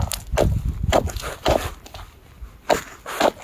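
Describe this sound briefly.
Steel ice chisel (pick) chopping a hole in thin first ice.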